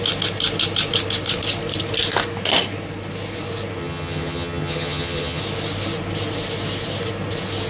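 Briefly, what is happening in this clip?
A soft pastel stick being scraped with a thin metal blade, giving quick repeated scratchy strokes as it is ground into powder over paper.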